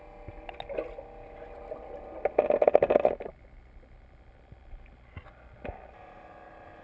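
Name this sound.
electric motor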